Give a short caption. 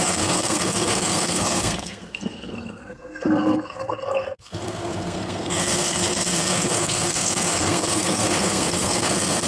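Bathroom tap running full into a sink basin, water splashing over hands being washed.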